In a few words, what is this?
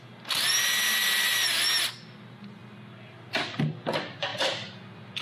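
power drill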